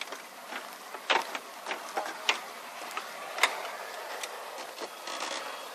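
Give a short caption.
A boat engine running steadily, with irregular sharp knocks and clicks scattered over it.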